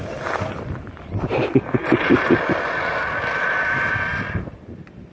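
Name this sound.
RC truck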